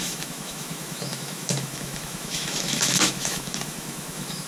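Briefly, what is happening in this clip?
A cardboard box and a folding knife being handled: a few sharp clicks and knocks.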